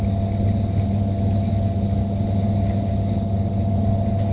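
Steady low hum with a faint high steady tone above it, unchanging throughout; no distinct chewing or other events stand out.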